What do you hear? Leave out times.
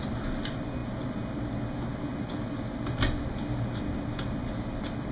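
Screwdriver tightening screws into the metal chassis of an opened LCD monitor.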